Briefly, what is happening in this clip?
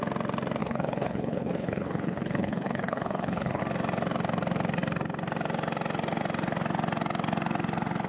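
Air ambulance helicopter flying overhead.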